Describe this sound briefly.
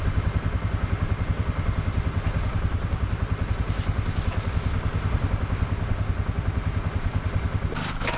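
Small engine idling close by with a rapid, even low putter.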